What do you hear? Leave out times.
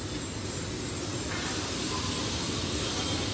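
Steady, loud din of factory machinery: a dense rumble with a hiss above it, without distinct strikes or a clear rhythm.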